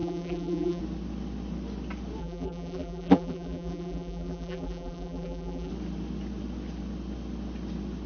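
Steady low room hum with a single sharp click about a third of the way in, and a few faint ticks.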